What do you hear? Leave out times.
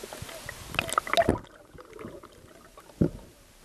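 Mako shark biting the boat's propeller, heard underwater.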